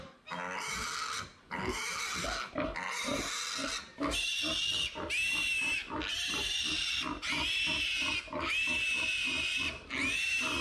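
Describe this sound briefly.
A piglet held upside down by its hind legs squealing in distress during castration.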